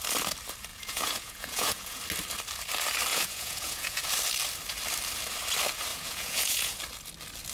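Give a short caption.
Plastic bubble wrap crinkling and rustling in irregular bursts as a taped package is pulled open by hand.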